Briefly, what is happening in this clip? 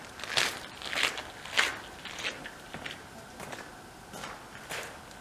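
Footsteps on gravel.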